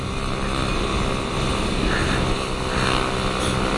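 Motorcycle engine running steadily while riding at road speed, with wind and road noise.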